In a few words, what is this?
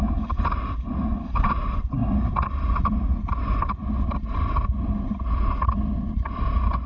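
water splashing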